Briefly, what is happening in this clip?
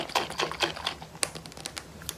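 Fast tapping of fingers on a container of blue liquid.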